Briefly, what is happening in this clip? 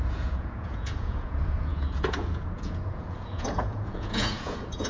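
Paper drywall tape rustling as it is pulled from a banjo taper and pressed by hand onto the wall joint: a series of short swishes with a few sharp clicks, over a low steady hum.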